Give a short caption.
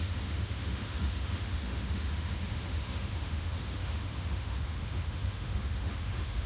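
Freight cars of a mixed freight train (tank cars, autoracks, boxcars, gondolas) rolling past close by: a steady heavy rumble of steel wheels on rail.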